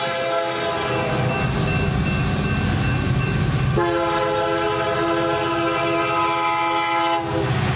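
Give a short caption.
A freight train's diesel locomotive air horn sounds a multi-note chord in repeated blasts for a grade crossing.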